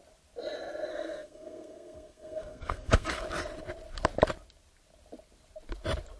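Muffled underwater sounds picked up by a submerged camera: a hum that comes and goes, with several sharp knocks and scrapes, a cluster of them about two and a half to four seconds in.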